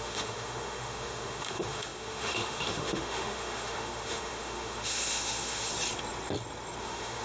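Aerosol spray-paint can hissing in one short burst of about a second onto a piece of cardboard, a little past the middle. Before it come a few light knocks and rubbing as the cardboard is handled, and a sharp knock follows just after the spray, the loudest sound here.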